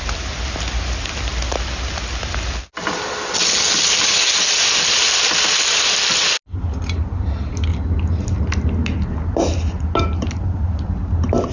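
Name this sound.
rain and frying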